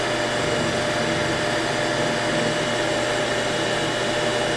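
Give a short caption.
Manual metal lathe running steadily at high speed, a constant machine hum with a faint steady whine.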